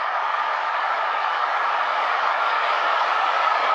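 GBRf Class 66 diesel locomotive, with its two-stroke V12 engine, passing at a distance while hauling a train of coaches. A steady rushing of engine and rolling noise grows gradually louder as it nears, with a faint steady whine held through it.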